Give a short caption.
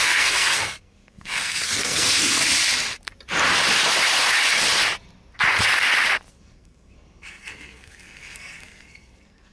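Plastic toy tractor and trailer pushed by hand over artificial grass.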